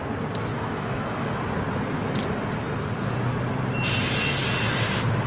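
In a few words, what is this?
bus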